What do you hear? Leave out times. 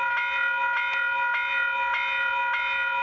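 Level crossing warning bell ringing continuously in even, rapid strokes.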